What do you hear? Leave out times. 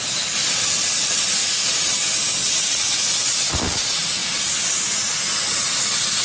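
CNC plasma cutting table's torch cutting steel plate: the plasma arc and its air jet hiss loudly and steadily.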